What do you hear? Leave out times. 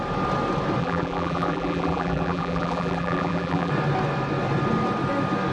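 Boeing 777-300's twin jet engines heard from inside the cabin during the takeoff roll.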